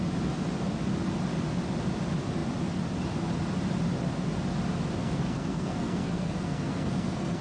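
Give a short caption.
Steady low hum and rush of a metro train car's air-conditioning and ventilation while the train stands at an underground platform with its doors open.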